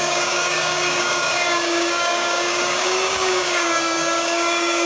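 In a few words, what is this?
router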